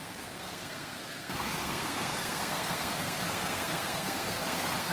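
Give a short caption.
Water of a rocky stream rushing and splashing over rocks in small cascades.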